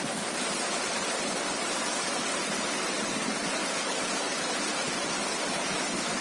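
Steady rushing background noise, even throughout, with no distinct sounds in it.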